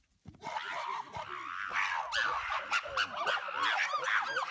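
Chimpanzees calling: a fast run of short, high, rising-and-falling hoots and squeals, many overlapping, starting about half a second in and going on without a break.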